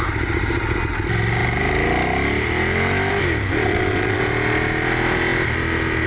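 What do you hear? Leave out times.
2012 Ducati Streetfighter 848's L-twin engine accelerating away through the gears.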